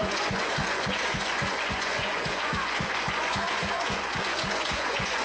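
Congregation clapping their hands in praise, faint, with a fast steady clapping beat of about five claps a second over the general applause.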